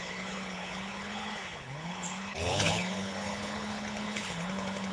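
A two-stroke chainsaw running at high speed, its pitch dipping briefly a few times. About two and a half seconds in, a second, lower engine note joins and the sound grows louder.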